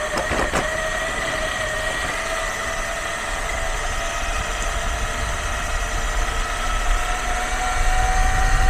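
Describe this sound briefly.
Whine from the steel helical reduction gears (7:1) of a Trampa-geared electric mountainboard, rising slowly in pitch as the board gathers speed.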